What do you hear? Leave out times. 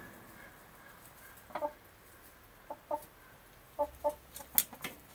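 Backyard hens clucking in short, scattered calls while they feed, with sharp pecking taps at a galvanized metal treadle feeder.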